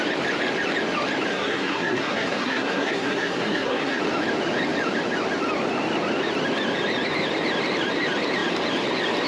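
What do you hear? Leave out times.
Surf washing on a sandy beach, with a spinning reel being cranked to retrieve line.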